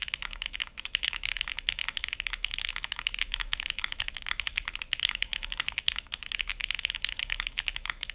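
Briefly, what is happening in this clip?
Fast two-handed typing on a Zeta Hera mechanical keyboard with lubed Thicthock Marshmallow switches, an FR4 half-plate and GMK Bread ABS keycaps: a dense, even stream of keystrokes.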